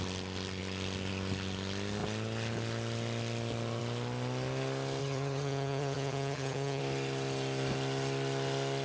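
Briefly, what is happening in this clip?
Portable fire pump's engine running hard.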